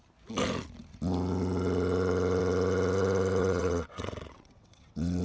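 Akita Inu dog giving long, low, drawn-out howling calls, the 'mama'-like talking the title credits it with. A short cry comes about half a second in, then a held note of nearly three seconds, and after a pause of about a second another long note begins.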